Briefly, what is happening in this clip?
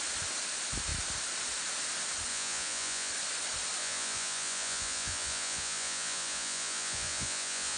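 Waterfall pouring down a rock face into a pool, a steady rushing hiss of falling water, with short low thumps of wind buffeting the microphone scattered throughout.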